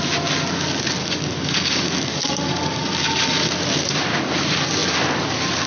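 Gritty concrete being crumbled by hand: a dense, continuous run of small crackles and crunches, with two sharper snaps about two and three and a half seconds in.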